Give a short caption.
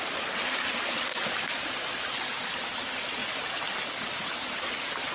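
Shallow stream trickling and running over granite rock.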